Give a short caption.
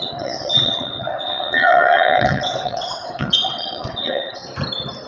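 Indoor basketball game: sneakers squeaking on the court floor, the ball bouncing several times, and players' voices calling out.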